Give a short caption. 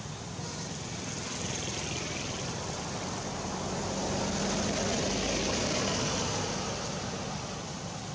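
Motor traffic: engines passing one after another, the noise swelling and fading as each vehicle goes by, with a low engine hum underneath.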